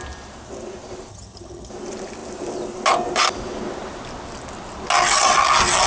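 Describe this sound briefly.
Metal spatula scraping and stirring a beer-and-roux sauce in a cast-iron skillet in rasping strokes.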